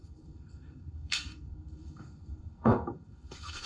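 A beard-oil bottle's pump giving one short, hissy squirt about a second in, then a brief, sharper, louder sound near three seconds. Near the end, palms start rubbing the oil between them with a steady rubbing noise.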